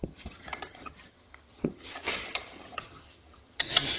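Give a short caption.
Hand tools working on a car's front brake assembly: a socket ratchet clicking in quick runs as bolts are driven, with metal parts clinking and rubbing between the runs.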